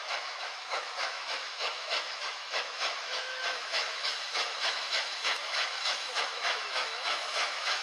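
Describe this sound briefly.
Flying Scotsman, an LNER A3 Pacific steam locomotive with three cylinders, working steam as it pulls a train away.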